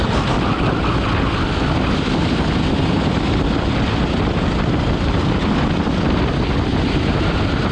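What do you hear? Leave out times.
Kart engine running hard at racing speed, heard onboard, its note rising and falling through the corners, with tyres squealing now and then.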